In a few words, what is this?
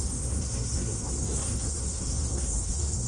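insects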